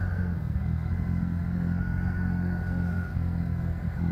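ATV engine running at a steady speed, with a thin steady whine above the low engine note.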